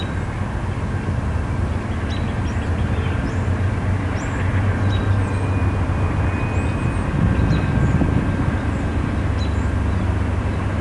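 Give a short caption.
Outdoor ambience.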